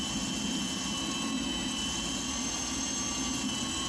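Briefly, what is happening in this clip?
A machine running steadily: a low rumble under a high whine that wavers slightly in pitch a few times.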